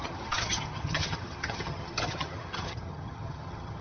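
Footsteps on a concrete walkway: a string of short, sharp steps over the first three seconds, then they stop.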